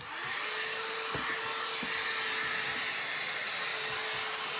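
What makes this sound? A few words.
hair dryer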